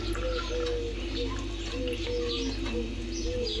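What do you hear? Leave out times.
Water poured from a plastic jug into glass jars packed with tomatoes, a faint trickle.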